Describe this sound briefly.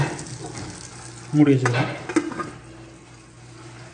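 Popcorn kernels sizzling in melted butter in a pot.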